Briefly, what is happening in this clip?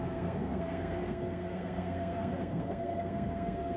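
CPTM Series 2000 electric multiple unit's traction equipment running: a steady electric whine made of several tones, whose pitch drifts slightly up and down, over train running noise.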